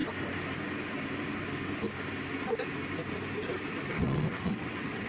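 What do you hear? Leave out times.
WM210V-type benchtop metal lathe running steadily with its spindle at about 520 rpm while the turning tool takes a first roughing cut to round a bar held in the chuck.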